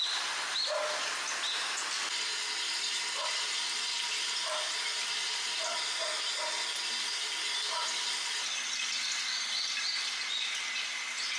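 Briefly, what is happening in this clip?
Steady hiss of falling rain with a small bird chirping several times.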